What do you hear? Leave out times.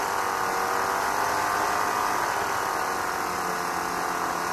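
Challenger II ultralight's engine and propeller idling steadily on the ground.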